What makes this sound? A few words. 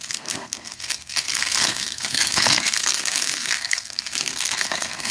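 shrink wrap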